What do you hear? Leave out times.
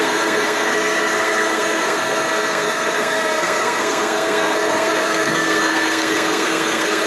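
2007 Honda Pilot's 3.5-litre V6 idling steadily, heard up close in the engine bay, with a steady whine of several tones over the running engine. The alternator is not charging, and the owner hears something different that he puts down to the alternator's bearings "or whatever".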